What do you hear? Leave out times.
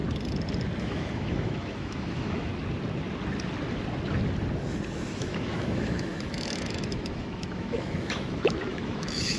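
Wind buffeting the microphone over small waves lapping at a boat, a steady low rushing.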